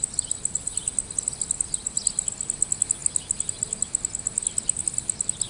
Mesa Vouni, Andros, Greece - Messa Vouni hillside
Just above the mountain village of Messa Vouni in the hot and still midday sun.